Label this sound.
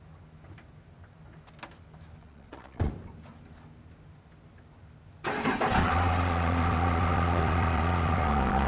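pickup truck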